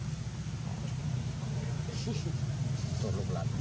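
A steady low motor-like rumble with faint voices behind it.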